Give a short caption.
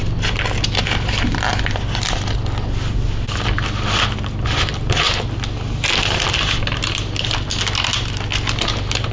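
Baking paper crinkling and rustling as it is lifted and rolled around a soft food roll, in irregular crackles with a few sharper ones later on. A faint steady low hum runs underneath.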